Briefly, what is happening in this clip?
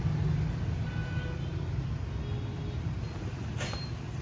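Street traffic: motorbikes and cars passing in a steady low rumble that swells and fades.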